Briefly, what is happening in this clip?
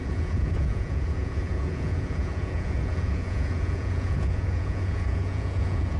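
Car driving fast on a packed-snow road: a steady, loud low rumble of engine and road noise.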